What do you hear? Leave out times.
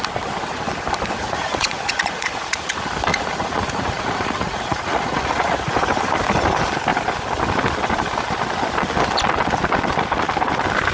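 Steady rushing noise of wind and road noise from a moving vehicle, swelling and easing.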